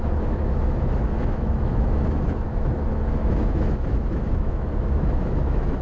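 Wind rushing over the microphone with the engine and road noise of a BMW R1250 GS Adventure's boxer twin at freeway speed. A thin steady hum runs underneath and drops out about five seconds in.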